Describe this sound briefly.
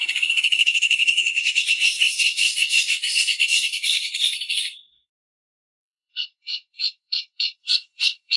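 Rufous hornero singing: loud bouts of rapid, shrill repeated notes. The first bout quickens into a fast trill.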